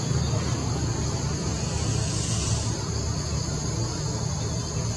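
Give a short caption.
Steady high-pitched chorus of forest insects buzzing in several bands.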